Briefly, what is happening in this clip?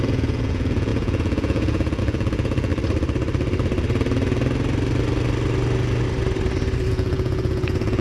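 Polaris Sportsman ATV engine running at a steady speed while riding, heard from the rider's seat.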